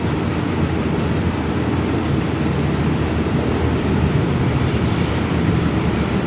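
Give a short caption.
Steady rumbling background noise with a hiss on top, even throughout, with no distinct knocks or voices.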